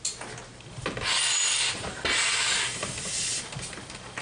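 Hand pump inflating a chamber of a Sevylor Quikpak K1 inflatable kayak: two strokes of air rushing through the pump and hose, each about a second long, the second starting abruptly, with a click near the start.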